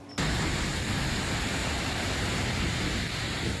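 Floodwater from an overflowing river rushing through a breach in earthen banks: a loud, steady rush of water that starts suddenly about half a second in and cuts off near the end as a voice begins.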